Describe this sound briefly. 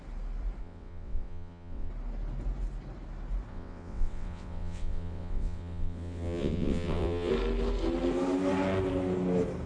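Passing motor traffic.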